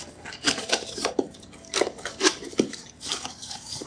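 Cardboard box being opened: the packing tape is cut and pulled free and the flaps are handled, giving a string of irregular scrapes and clicks.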